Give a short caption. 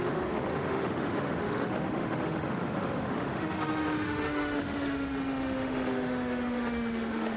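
Motorcycle engine at track speed, heard from on board, its note falling and rising with throttle and gear changes.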